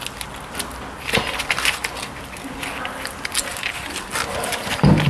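Small clicks and taps of an EGR valve being reassembled by hand, its cover and metal housing handled and fitted together, with a heavier knock about five seconds in.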